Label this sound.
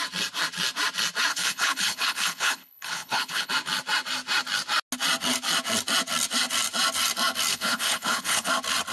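scraping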